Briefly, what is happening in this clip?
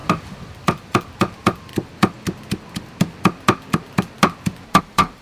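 Cleaver chopping red chillies on a thick round chopping block.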